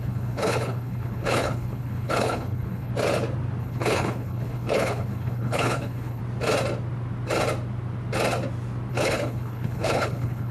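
12-volt car tyre air compressor run from a wall-outlet power supply, chugging in short, even pulses a little more than once a second over a steady low hum instead of running smoothly. It is cycling, which the owner puts down to the supply not giving it enough current.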